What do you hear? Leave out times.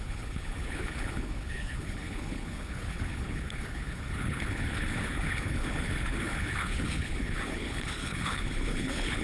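Snowboard sliding over packed snow.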